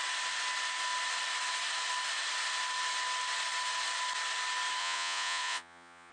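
Steady rushing of an electric blower motor with a high whine, cutting off abruptly about five and a half seconds in.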